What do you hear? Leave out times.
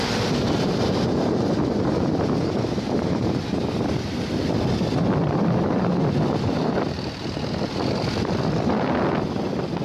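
City road traffic heard from a moving vehicle, with wind rushing on the microphone.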